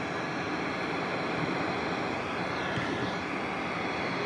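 Wagner Furno 300 heat gun running, a steady rush of blown air with a faint high whine over it.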